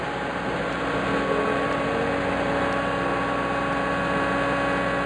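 Construction machine's engine idling steadily, a constant hum at an even level.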